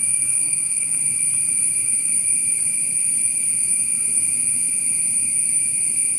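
Insect chorus, crickets or similar, in a garden: a steady, high-pitched chirring drone of several continuous tones that does not let up.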